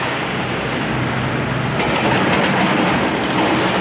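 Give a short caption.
Hitachi hydraulic excavator's diesel engine running under load as its arm tears into a brick house wall, with a steady din of crunching, cracking and falling brick, wood and debris.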